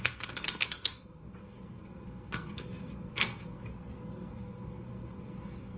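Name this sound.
clicks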